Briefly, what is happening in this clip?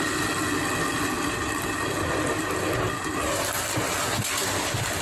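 Rice simmering in liquid in a covered frying pan, with a steady bubbling hiss.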